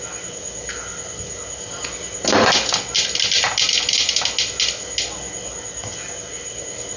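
A knock, then a quick run of sharp clicks and rattles lasting about two and a half seconds.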